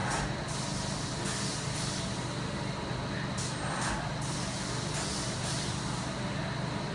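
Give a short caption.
Seedling tray moulding machine running: a steady mechanical hum with several short hisses at irregular intervals.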